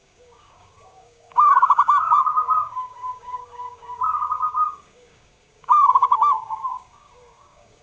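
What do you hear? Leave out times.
Zebra dove (perkutut) cooing.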